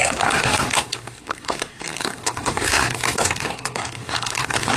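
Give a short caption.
Cardboard and clear plastic blister packaging being handled and pulled apart by hand: irregular crinkling, crackling and tearing with scraping clicks as the packaging is worked off.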